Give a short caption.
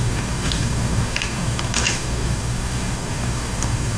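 Computer keys being pressed to step from one chart to the next: faint, scattered single clicks, about a dozen, some in quick pairs.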